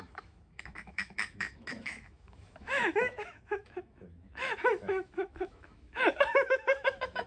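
A man laughing in several short bursts of rapid, broken 'ha' sounds, with the longest run near the end.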